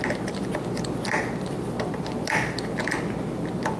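A handful of small, sharp clicks and taps from hands working on an e-bike's handlebar controls and fittings, the loudest about two and a half seconds in.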